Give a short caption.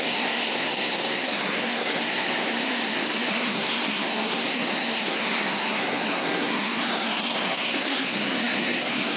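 Steady hiss of traffic on a wet multi-lane avenue: car tyres running over rain-soaked asphalt, a continuous wash of road noise.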